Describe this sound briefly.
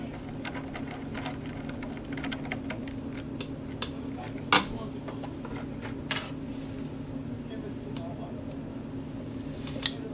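Scattered metallic clicks, taps and scrapes of a screwdriver and a small screw against a scooter's steel body as a ground wire is screwed down, over a steady low hum.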